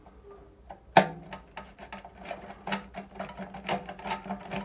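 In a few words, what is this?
screwdriver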